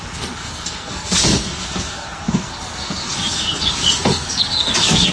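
A bird chirping in quick, short, high notes from about halfway through, over three sharp knocks, the first and loudest about one and a half seconds in.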